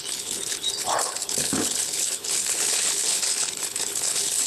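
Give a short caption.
Thin plastic packaging crinkling and rustling in the hands as it is pulled off a set of plastic plunger cutters, in a dense, irregular crackle.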